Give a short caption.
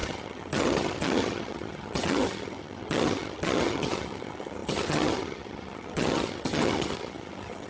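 Consumer firework battery (cake) firing.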